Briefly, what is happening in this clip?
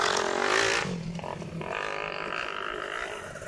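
An engine running.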